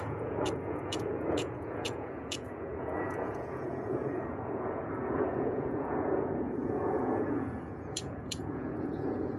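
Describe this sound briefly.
Flint and steel being struck to throw sparks onto char cloth, testing whether it catches.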